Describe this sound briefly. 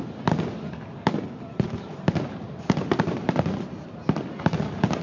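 Fireworks display.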